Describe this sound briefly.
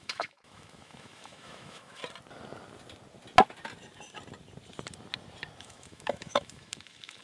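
Small clicks and knocks over a crackling wood fire.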